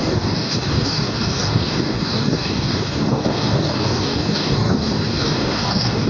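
Running noise of an ICF passenger coach's wheels and bogies on the track: a steady rumble of steel wheels on rails.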